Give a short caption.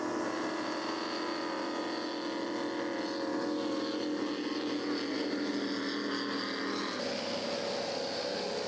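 Racing powerboat engines running at speed out on the bay, heard as a loud, steady drone of several pitches.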